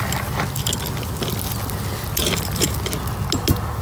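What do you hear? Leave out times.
Pliers clicking and scraping against a metal ground-rod clamp as it is tightened onto a bare copper ground wire: scattered small metallic clinks in two clusters.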